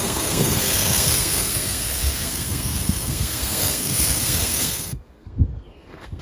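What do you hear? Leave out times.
Pressure washer's jet of water spraying onto car body panels, a steady hiss.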